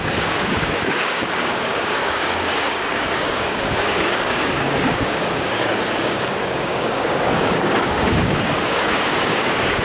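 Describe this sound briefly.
Whitewater rushing and churning in a rapids-ride channel around the moving raft, a steady loud rush that swells and eases, with wind buffeting the microphone.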